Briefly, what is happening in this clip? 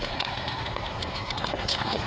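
White domestic geese pecking corn from the wet, muddy shoreline.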